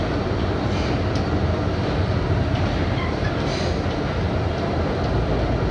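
R32 subway car running through a tunnel, heard from inside the front car: a steady low rumble of wheels on rail, with a few faint clicks over rail joints.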